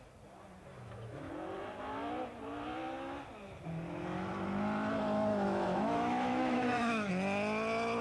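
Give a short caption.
Rally car engine revving hard through its gears as the car passes close, the pitch climbing and dropping back at each gear change.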